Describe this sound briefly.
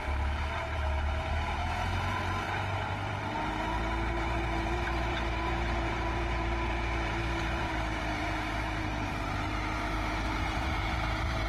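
New Holland TT4.75 tractor's diesel engine working under load while plowing, running steadily with small shifts in pitch.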